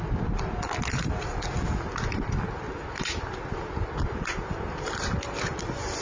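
Plastic packaging on folded suit-fabric packets crinkling and rustling as the packets are handled and shifted, with irregular sharp crackles and a brief swish of plastic sliding about five and a half seconds in.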